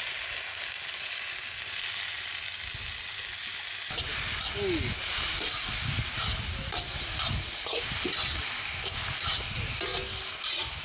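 Spiced onion masala frying in oil in a kadai: a loud sizzle that starts suddenly at the start and is stirred, with clicks and scrapes against the pan from about three and a half seconds in. The sizzle dies away shortly before the end.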